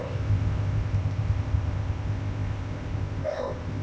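Baby macaque giving two short, high squeaks that dip in pitch, one at the start and another about three and a half seconds later, over a steady low hum.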